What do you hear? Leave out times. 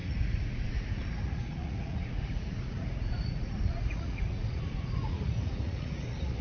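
Outdoor field ambience: an irregular low rumble of wind on the microphone under a steady high-pitched hiss.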